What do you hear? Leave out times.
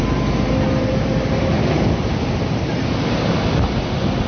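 Volvo B12BLEA beach tram on the move, its engine and loud radiator fan making a steady rushing noise.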